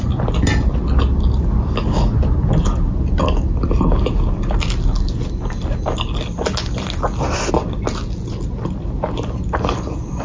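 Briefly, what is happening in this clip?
Close-miked mouth sounds of a person eating: biting, chewing and crunching.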